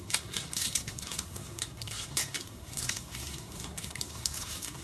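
Small plastic toy and candy packets crinkling and rustling in hands as they are worked open, in scattered short crackles.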